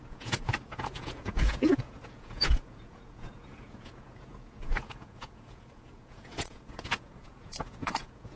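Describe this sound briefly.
Irregular small clicks, taps and rustles of metal hand tools and leather pieces being handled on a workbench during leathercraft, with a few sharper clinks standing out.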